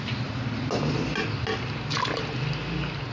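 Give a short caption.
Sliced boiled pork belly sliding off a plate into a stainless steel pot of broth: soft wet splashes and plops, with several sharp clinks against the pot.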